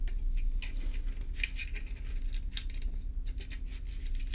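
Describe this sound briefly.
Small irregular plastic clicks, taps and scratches of a model steam locomotive's tender shell and its wiring being handled, as a decoder harness connector is fished through the opening in the front of the shell.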